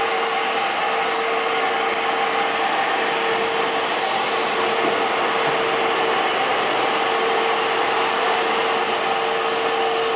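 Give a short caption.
Steady running noise of a cable-coating extrusion line's machinery.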